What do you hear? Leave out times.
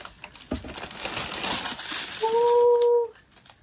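Tissue paper rustling and crinkling as a pair of sandals is unwrapped in a shoebox.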